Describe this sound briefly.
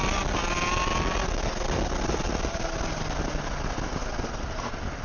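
Shifter kart's two-stroke engine under hard acceleration.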